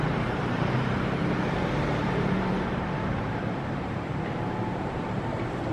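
Steady urban background noise, mainly a low rumble of road traffic.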